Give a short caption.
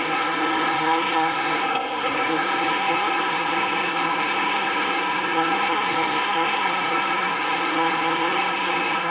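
Two-stroke chainsaw running at high revs, sawing pine.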